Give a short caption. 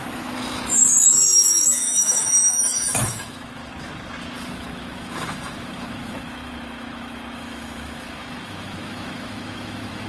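Mack LR garbage truck with a Heil Multipack body running.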